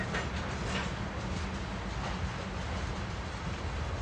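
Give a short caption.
Freight train of covered hopper cars rolling past: a steady rumble of wheels on rail.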